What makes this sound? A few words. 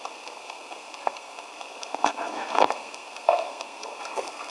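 kitchen timer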